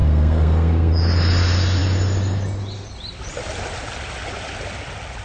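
Low, steady engine drone that dies away about two and a half seconds in, leaving an even outdoor rushing noise with a couple of faint high chirps.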